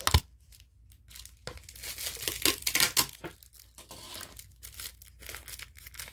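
A clear plastic packet of crispy seaweed snack being crinkled and torn open, in an irregular run of crackles that is loudest two to three and a half seconds in. A single sharp knock comes just after the start.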